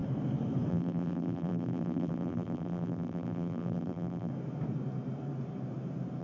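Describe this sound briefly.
Cabin noise of an American Eagle regional jet on its takeoff roll and initial climb.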